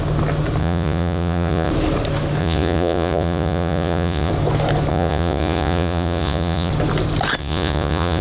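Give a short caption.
Off-road vehicle's engine running steadily at low speed as it crawls a rough dirt trail, with scattered knocks and rattles from the vehicle jolting over the bumps.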